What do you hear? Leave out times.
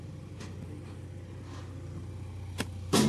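A vehicle engine idling steadily.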